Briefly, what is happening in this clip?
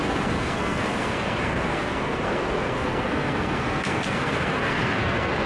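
Steady rushing noise of the Boeing 787-8 Dreamliner's GE turbofan engines at low taxi thrust as the airliner rolls along the taxiway.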